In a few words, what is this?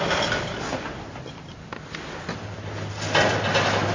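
rabbit cage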